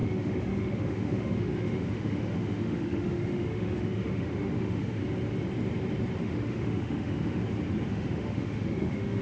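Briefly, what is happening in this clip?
Combine harvester running: a steady low drone of its engine and threshing machinery.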